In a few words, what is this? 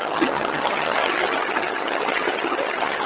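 stream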